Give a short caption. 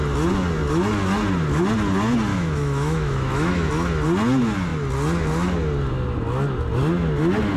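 Snowmobile engine revving up and down over and over as the sled is driven through deep powder snow.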